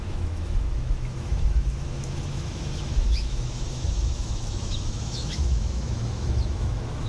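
Small birds at a seed feeder giving short, high chirps, several of them, mostly in the second half, over a louder, steady low rumble and a high hiss.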